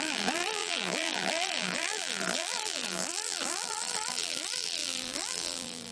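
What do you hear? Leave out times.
Nitro RC buggy's RB Fire-11 engine being broken in, running in repeated quick revs with the pitch rising and falling.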